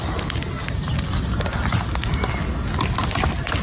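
Burning dry grass crackling, with scattered sharp snaps that come thickest about three seconds in, over a low steady rumble.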